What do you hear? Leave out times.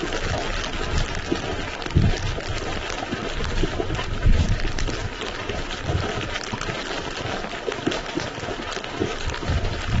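Footsteps crunching in packed snow at a steady walking pace, under a faint steady hiss.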